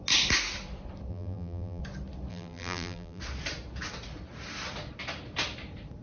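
Cable cutters snipping the end of a bicycle rim-brake cable: two sharp snaps about half a second in. Softer rustling and a light knock follow as the bicycle is handled and lifted.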